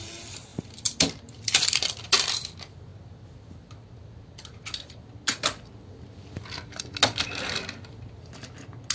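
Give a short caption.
Clicks and clatter of toy trains being handled and set on plastic track.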